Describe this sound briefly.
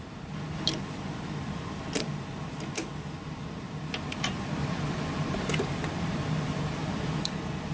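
Small metal lathe running while a cutting tool turns a brass blank.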